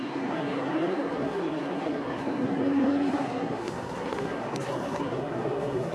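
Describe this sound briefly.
Motor vehicle engines droning.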